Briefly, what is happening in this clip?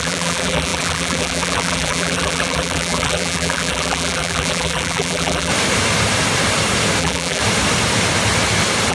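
Small waterfall pouring into a rock pool.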